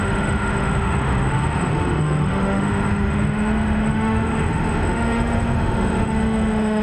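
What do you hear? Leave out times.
Electric motors and propellers of a multirotor drone, heard through its onboard camera: a loud, steady buzzing whine made of several pitches, over a rush of wind.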